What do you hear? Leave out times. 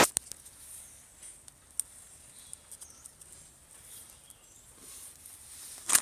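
Sharp clicks and pops over a faint hiss.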